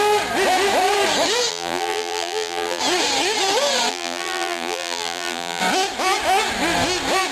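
Two 1/8-scale nitro RC buggies, a Hot Bodies D8 and an Associated RC8, with their small glow engines revving up and down as they are driven. The engine pitch rises and falls sharply every fraction of a second with the throttle.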